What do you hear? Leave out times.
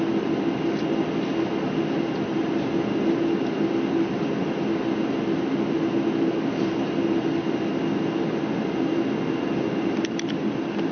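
Steady cabin noise of a Boeing 747-8i taxiing, heard from inside the cabin. Its four GEnx-2B engines are running at taxi power, making an even low drone with a faint high whine over it.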